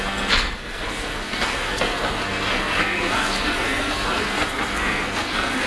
getting off train and leaving Weymouth station